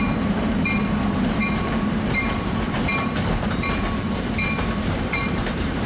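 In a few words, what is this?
train bell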